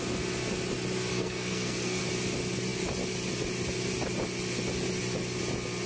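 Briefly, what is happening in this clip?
Passenger speedboat's engine running steadily at cruising speed, a constant drone, with wind and water rushing past the open sides of the boat.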